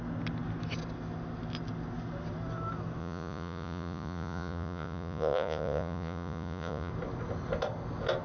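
Steel bolt and washer clinking as they are handled and fitted through an air-conditioner compressor's mounting foot: a few sharp metal clinks, grouped about halfway through and twice more near the end. A steady low machine hum runs underneath.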